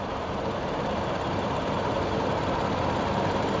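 Steady background noise: an even hiss with a faint low hum, growing slightly louder over the few seconds.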